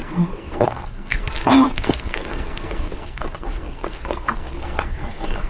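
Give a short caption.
A person biting and chewing food close to the microphone, with wet mouth smacks and clicks scattered throughout.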